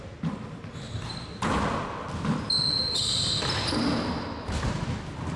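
Handball rally: the rubber handball is struck by gloved hands and smacks off the court walls and hardwood floor in a string of sharp, echoing impacts. Sneakers squeak on the wooden floor around the middle.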